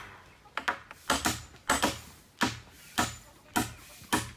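A hammer nailing a timber crossbeam to a wooden post: sharp blows at about two a second, with a few lighter quick taps in between during the first second and a half.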